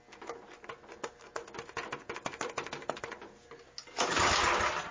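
A run of quick, irregular clicks, then a short loud burst of hissing noise about four seconds in: an attempt to start the Massey-Harris tractor that almost catches.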